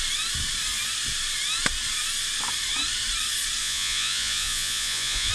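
Dense, steady cicada chorus drones loudly with a repeating pulsing chirp, and a sharp click sounds about two seconds in.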